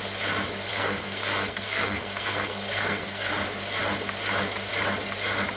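Drum of a Bosch Logixx WAS32461GB front-loading washing machine turning slowly with soaked pillows and water inside, giving a rhythmic wet swish about twice a second over a steady low hum.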